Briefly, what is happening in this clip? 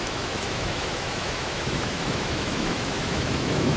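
Steady heavy rain falling on wet ground and grass, with a low rumble underneath.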